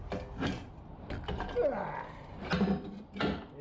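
Metal hand tools being handled: a series of short clinks and knocks as a socket and adapter are fitted together, with some low muttering.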